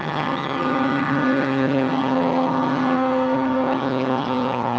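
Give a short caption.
Radio-controlled model airplane engine running at a high, steady pitch.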